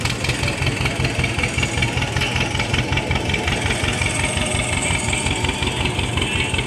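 John Deere 730 tractor's two-cylinder engine running slowly with a steady, rhythmic putt as the tractor creeps forward.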